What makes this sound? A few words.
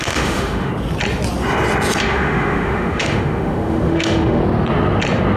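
clock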